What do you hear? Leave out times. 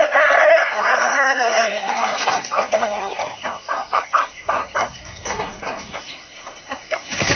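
Domestic chickens.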